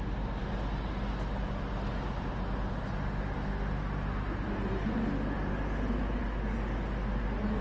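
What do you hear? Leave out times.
Steady low rumble and hum of a vehicle in motion, heard from inside.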